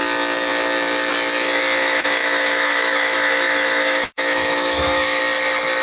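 Electric dog grooming clippers running with a steady buzz while trimming a poodle's paw. The buzz breaks off for an instant about halfway through.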